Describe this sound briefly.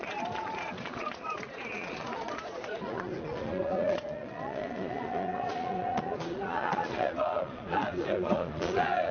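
A group of footballers shouting and chanting together in a victory huddle after a cup-final win, with many voices at once and sharp claps throughout.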